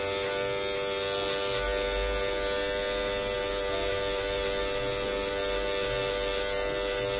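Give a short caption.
Electric hair clipper with a plastic guard comb attached, running with a steady, unbroken buzz as it is worked through the hair to blend a fade.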